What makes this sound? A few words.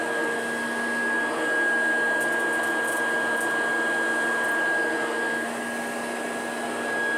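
vacuum cleaner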